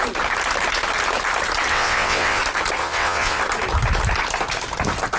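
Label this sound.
audience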